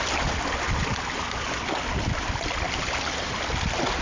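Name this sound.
water lapping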